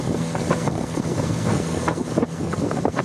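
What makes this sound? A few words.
outboard motor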